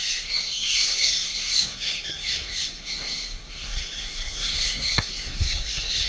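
Suncheek conures squawking and chattering without a break in shrill, overlapping calls. A few low knocks come between about three and a half and five and a half seconds in.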